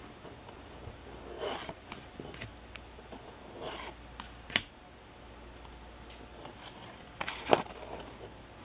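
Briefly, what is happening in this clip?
Paper hockey trading cards being handled and flipped through on a table: a few single taps and slides of card stock.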